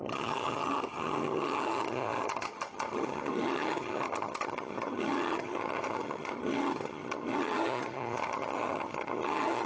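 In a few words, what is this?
car exhaust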